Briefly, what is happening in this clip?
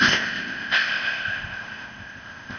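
Inline hockey play: several sharp clacks of sticks, puck or skates against the floor and boards, about four in all, over a steady rink noise.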